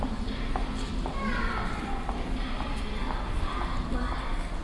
at the the cash area of a swedish furniture house - cash, shopping waggons and muzak
soundmap nrw - social ambiences and topographic field recordings